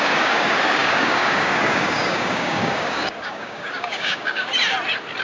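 Steady wash of surf breaking on the beach. After a sudden cut about three seconds in, silver gulls give repeated short squawking calls.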